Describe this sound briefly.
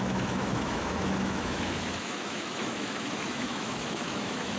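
Steady outdoor background hiss, even and unbroken.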